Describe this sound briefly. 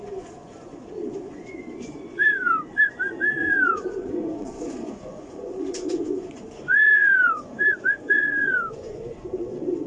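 Norwich Cropper pigeons cooing low and continuously.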